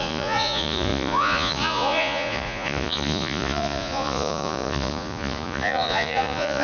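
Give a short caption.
A basketball bouncing as it is dribbled and passed on a wooden gym floor, amid players' voices calling out during play.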